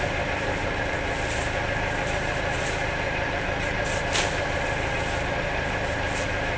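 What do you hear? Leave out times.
A steady mechanical hum of a running engine or machine, made of several steady tones.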